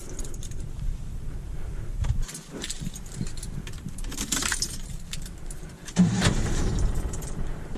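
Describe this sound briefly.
Keys jangling with knocks and clatter as a car door and its interior are handled.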